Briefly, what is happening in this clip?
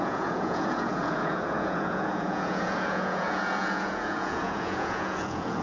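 A pack of street stock race cars running together at racing speed on a short oval track: a loud, steady engine noise with no letup.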